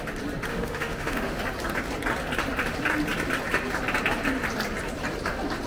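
A crowd clapping, with voices chattering underneath; the clapping grows denser about a second in and thins out near the end.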